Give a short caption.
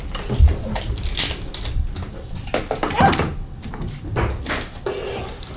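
Things being moved around inside an open refrigerator: scattered knocks, clicks and plastic rattles.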